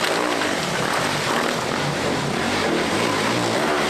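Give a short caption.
Enduro dirt bike engines revving hard as riders pass one after another, the pitch climbing and dropping again and again with throttle and gear changes.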